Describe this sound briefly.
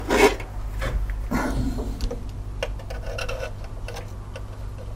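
Small clicks and rubbing from hands working inside a record player's metal chassis, fitting a rubber drive belt under a pulley.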